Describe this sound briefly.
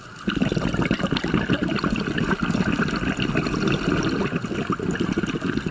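Scuba diver breathing through a regulator.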